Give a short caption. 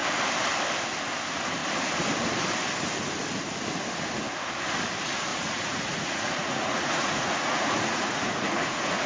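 Fountain Geyser erupting: a steady rushing of water and steam, with wind on the microphone.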